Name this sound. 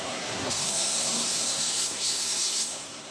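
forging press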